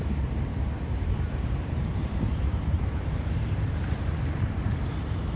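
Steady low rumble with a fainter hiss over it: outdoor background noise with no distinct event.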